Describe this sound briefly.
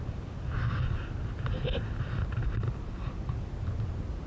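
Wind rumbling on the camera microphone.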